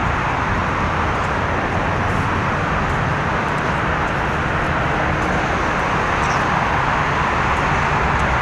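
Steady traffic noise from cars on a wide multi-lane city road, an even hum with no single vehicle standing out.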